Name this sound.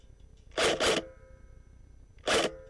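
airsoft gun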